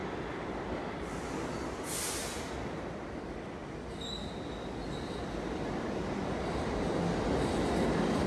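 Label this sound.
subway train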